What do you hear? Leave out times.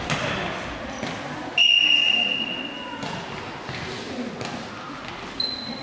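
Handball game in a large sports hall: the ball bouncing on the court floor and shouting voices, with the sound echoing in the hall.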